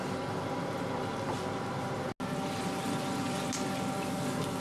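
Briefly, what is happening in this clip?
A covered frying pan of hake, clams and baby potatoes simmering in white wine and lemon juice over a gas burner: a steady watery bubbling under a constant hum.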